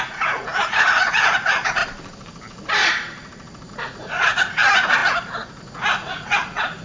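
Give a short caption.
Hyacinth macaw squawking: harsh calls in quick runs of several, with short pauses between the runs.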